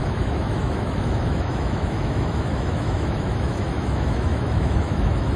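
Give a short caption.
Steady rushing of a shallow river running over stones, with wind buffeting the microphone in low gusts.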